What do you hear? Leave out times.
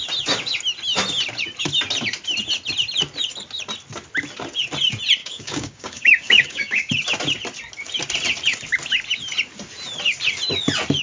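Several goslings peeping continuously in quick, high chirps while they peck and tear at a bunch of fresh dill, with many short soft clicks from their bills on the stems.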